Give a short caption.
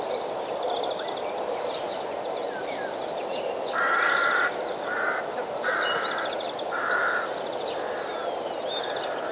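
Wild birds calling outdoors over a steady low background hiss.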